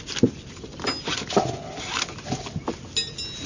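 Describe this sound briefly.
Irregular metallic clinks, rattles and scrapes from a winch cable and its ratchet-strap hardware being unwrapped and handled, with short bursts of clatter scattered throughout.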